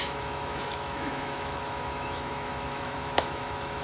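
Snaps on a baby sleeper being pulled open by hand: a few faint clicks and one sharper snap pop about three and a half seconds in.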